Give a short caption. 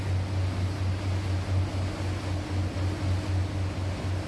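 Tour boat's engine droning steadily with a low, fast throb, over the rushing of the churning wake and wind on the microphone.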